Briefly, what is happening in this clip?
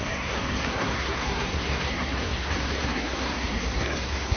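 Small fountain jet splashing steadily into an ornamental pond, a continuous patter of falling water, over a low steady rumble.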